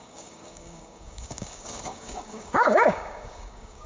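German shepherd dog giving two quick, loud barks about three seconds in.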